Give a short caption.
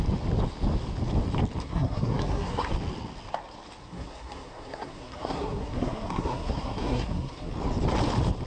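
Wind rushing over the camera's microphone as a mountain bike rides fast down a dirt forest trail, with tyre rumble and scattered knocks from the bike over bumps.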